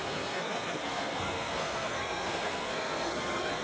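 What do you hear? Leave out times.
Muddy flash-flood water rushing down a street in a torrent, a loud steady rushing noise.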